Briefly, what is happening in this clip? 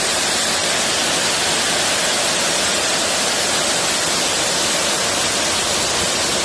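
Heavy rain mixed with hail pelting down, a dense, steady hiss with no breaks.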